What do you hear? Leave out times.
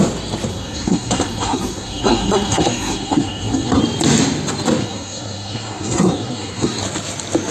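Cardboard box being opened and handled: irregular rustles, scrapes and clicks of flaps and packing tape being cut with a box cutter.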